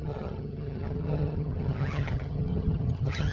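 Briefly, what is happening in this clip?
Boat motor humming steadily under wind buffeting the microphone.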